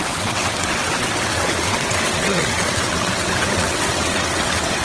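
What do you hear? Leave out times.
Floodwater rushing steadily over an overflow weir, an even, unbroken rush.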